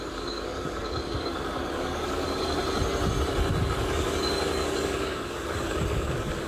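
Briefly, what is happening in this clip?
Large wheel loader's diesel engine running hard under load as it lifts a heavy stone block, with a steady whine over the engine noise.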